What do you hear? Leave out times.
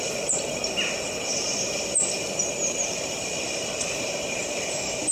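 Small songbirds chirping, played back from a bird video for cats.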